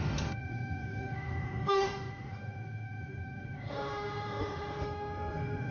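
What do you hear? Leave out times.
Train horn sounding several times over the steady rumble of an approaching train.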